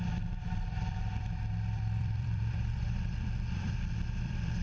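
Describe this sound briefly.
A road vehicle driving along at steady speed: a low engine drone with tyre and wind noise, rising and falling slightly in pitch now and then.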